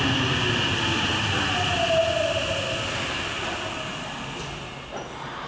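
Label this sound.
electric train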